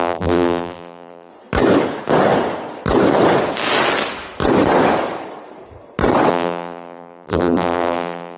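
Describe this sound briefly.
Fireworks going off close by.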